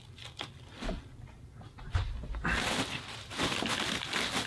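Clear plastic packaging bag crinkling as it is pulled and bunched by hand. A few small clicks first, then a loud stretch of crinkling from about halfway.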